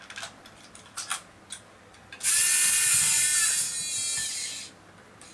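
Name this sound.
electric motor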